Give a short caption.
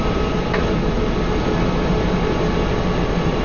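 Airbus AS350B3's Arriel 2B1 turboshaft engine and main rotor running steadily at idle after start, heard inside the cockpit as a constant rumble and whine.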